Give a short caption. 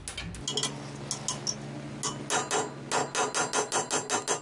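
Hammer striking a steel pin punch to drive the remains of ground-off rivets out of a tractor clutch cover's splined hub, steel ringing on steel. Two single blows come first.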